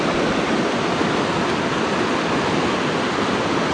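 Fast river water rushing steadily over rocks in a riffle.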